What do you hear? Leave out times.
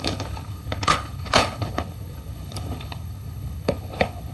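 Plastic DVD cases being handled and swapped.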